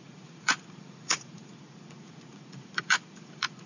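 A few faint, scattered clicks of computer keyboard keys being typed, with near silence between them.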